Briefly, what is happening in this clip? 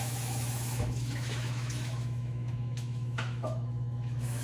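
Vertical slow juicer's motor running with a steady low hum, with a couple of light knocks.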